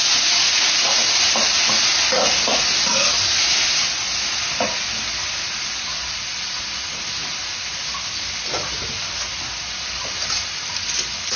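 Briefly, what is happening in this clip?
Tomato wedges sizzling in a metal wok, with a metal spatula scraping and clattering against the pan as they are stirred.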